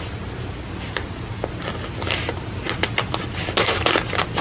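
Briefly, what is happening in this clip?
A cat pawing and biting at a gift package, its wrapping crinkling and crackling in irregular bursts, busiest in a few spells.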